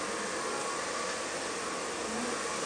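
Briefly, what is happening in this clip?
Steady rushing noise of an electric blower running without a break.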